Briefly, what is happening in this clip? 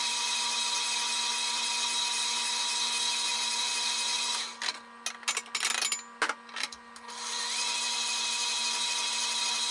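KitchenAid bowl-lift stand mixer's motor running at a steady pitch, a hum of several fixed tones, as its dough hook kneads bread dough.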